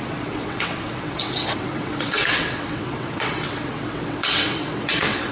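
Metal spoon stirring a simmering broth in a stainless steel skillet, clinking against the pan several times, the loudest clinks about two and a half and four and a half seconds in.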